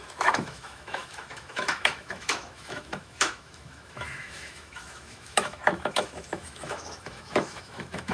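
Pliers clicking and scraping on the steel compression strut of a Simpson Strong-Tie BVLZ brick veneer bracket as it is wound out by hand toward the ledger board. Irregular sharp metal clicks and knocks, several half a second in clusters.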